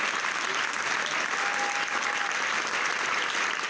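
Audience and performers applauding, a dense, steady clapping.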